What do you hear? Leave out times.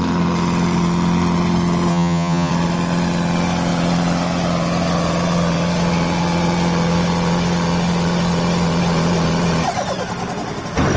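John Deere diesel tractor pulling a weight sled.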